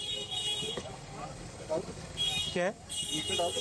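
A high, steady horn tone sounds three times: about a second long at the start, a short blast, then about another second near the end. A steady low rumble of street traffic runs beneath it.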